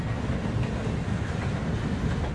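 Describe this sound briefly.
CSX intermodal freight train's cars, loaded with trailers and containers, rolling past close by: a loud, steady rumble of wheels on rail.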